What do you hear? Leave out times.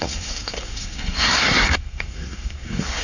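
Birds chirping, together with a cleaver chopping raw chicken breast on a wooden board in a series of knocks and cuts.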